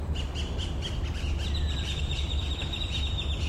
Av Acuario, Bosque de Chapultepec I Secc, Ciudad de México, CDMX, México - Bosque de Chapultepec - Lago
Lago del Bosque de Chapultepec. Lunes.